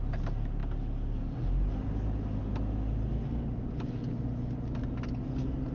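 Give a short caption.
2002 Chevy TrailBlazer's inline-six engine and tyres heard from inside the cab while driving slowly.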